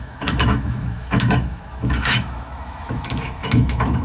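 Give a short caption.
A wrench tightening the brass packing nuts on a two-handle Sayco shower valve's stems, making a series of irregular metal clicks and scrapes.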